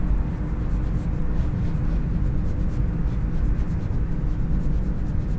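Kitchen knife making quick, light cuts through a thin slice of carrot onto a wooden cutting board: a run of soft, irregular taps and scratches, over a steady low hum.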